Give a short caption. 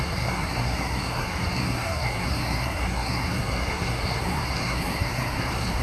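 Steady low rumbling noise.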